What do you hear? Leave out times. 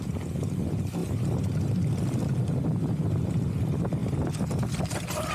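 Pivot Phoenix carbon downhill mountain bike rolling fast down a gravel track. Wind buffets the action-camera microphone as a heavy rumble, with tyres crunching on gravel and the bike rattling and knocking over bumps.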